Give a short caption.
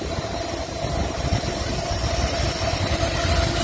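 CSX GE ET44AH diesel locomotive approaching with a low steady rumble.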